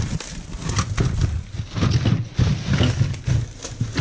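A plastic shopping bag rustling and crinkling in quick irregular crackles as it is handled and rummaged through.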